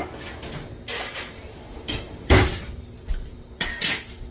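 A kitchen drawer and its cutlery being rummaged for a clean fork: a string of short knocks and clinks, with a sharp bang about halfway through and a bright metallic clatter near the end.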